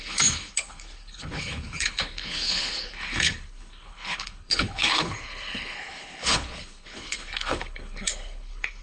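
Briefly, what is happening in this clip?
Irregular clicks, knocks and light clatter of small metal engine parts, a Lombardini engine's throttle-control housing and its lever, being handled, turned and fitted by hand.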